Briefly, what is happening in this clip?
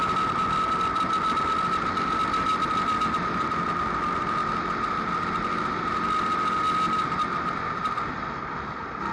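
Rental go-kart engine running at race speed, its pitch rising and falling gently with the throttle through the corners.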